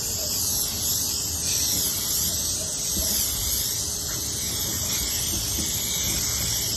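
Aerosol can of Rust-Oleum engine paint spraying continuously: a steady high hiss that swells and fades every second or two as the can is swept back and forth across the grill hood.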